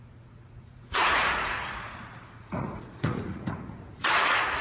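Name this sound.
baseball bat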